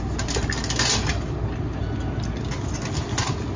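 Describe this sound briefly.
Hands pulling and tearing meat off a whole roasted chicken on a foil-lined pan: soft rustling and small crackles of the foil and skin.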